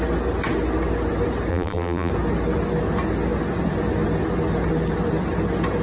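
Steady hum of cooling fans and running equipment in a telecom equipment room, with a few sharp, light metal clicks as a quarter-inch nut driver works on the fan's mounting hardware in a steel fan tray.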